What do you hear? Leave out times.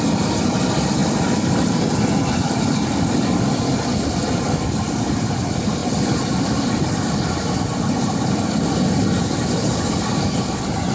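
Bell Boeing V-22 Osprey's twin turboshaft engines and proprotors running steadily on the ground during engine warm-up, a loud constant rush of turbine and rotor noise.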